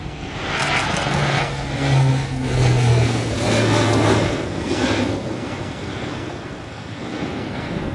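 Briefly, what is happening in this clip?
Antonov An-140's two turboprop engines at takeoff power as the aircraft lifts off and climbs past.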